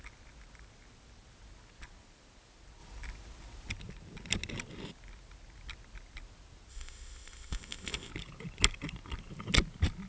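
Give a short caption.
Sharp clicks and knocks on the housing of a Water Wolf underwater camera, picked up from inside the housing over a steady water hiss.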